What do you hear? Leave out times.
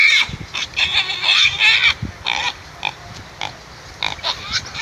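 Small pig squealing in distress as dogs bite and pin it. Shrill squeals come again and again in short bursts, some drawn out.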